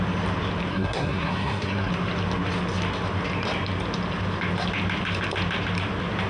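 Two golden retriever puppies eating from one plastic bowl: wet chewing and lapping with scattered sharp clicks, and a quick run of clicks about four seconds in. A steady low hum underneath.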